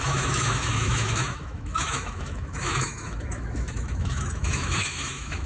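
Metal wire shopping trolley rattling as it rolls over asphalt, then a few sharp metal clatters as it is pushed into a row of stacked trolleys and nests into them, the loudest near the end.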